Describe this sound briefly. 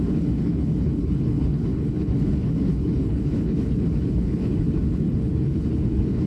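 Steady cabin drone of a Boeing 737-700 heard from a window seat over the wing: CFM56-7B turbofan engine noise and airflow, deep and even.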